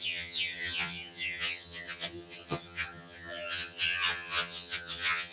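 Small birds chirping in quick, repeated falling notes, thickest in the first couple of seconds. Scattered light taps of children's footsteps on stone steps sound through the chirping.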